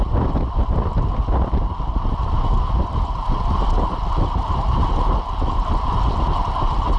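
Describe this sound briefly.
Wind buffeting the microphone of an action camera on a road bicycle at about 25 mph, mixed with the steady rumble of the tyres on asphalt.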